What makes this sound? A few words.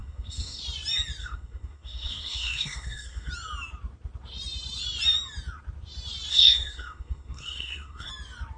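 kitten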